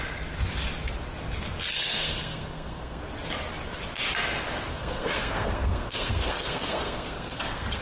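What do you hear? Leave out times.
Bundled 1¾-inch fabric-jacketed fire hose and its nylon carry straps being handled as the load is unstrapped and pulled apart: scattered rustling and scraping swishes.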